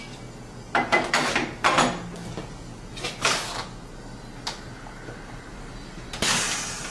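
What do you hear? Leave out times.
Pneumatic cylinders of an arch-forming press for laminated wood strips working.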